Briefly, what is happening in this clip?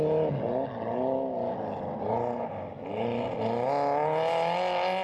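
Race car engine running hard, its pitch climbing and falling as it accelerates and slows.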